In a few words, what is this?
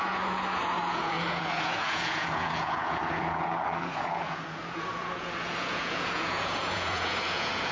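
sports car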